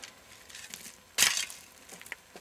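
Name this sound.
gravel scraping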